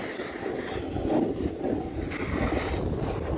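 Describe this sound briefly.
Continuous rushing scrape of riding down a groomed snow slope, with wind buffeting the microphone. It rises and falls in surges.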